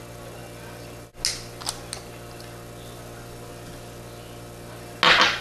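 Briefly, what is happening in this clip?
A small glass essential-oil dropper bottle being handled: a sharp click and a few lighter clicks as its cap is put on.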